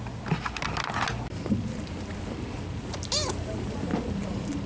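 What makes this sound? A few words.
cat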